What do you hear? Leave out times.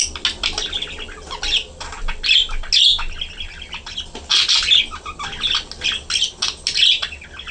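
Pet budgerigars chattering in their cage, with a steady stream of quick short chirps and warbles.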